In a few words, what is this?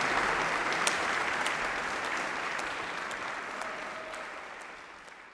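applause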